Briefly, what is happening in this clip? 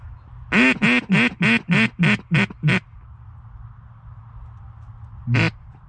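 Mallard duck call blown close by: a run of about eight loud quacks.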